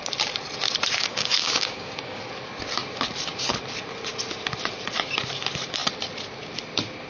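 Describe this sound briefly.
A foil trading-card pack wrapper being crinkled and torn open by hand, in several bouts of crackling with quieter handling between.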